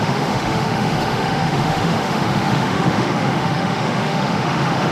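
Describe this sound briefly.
Steady, loud mechanical roar like a running engine, even throughout.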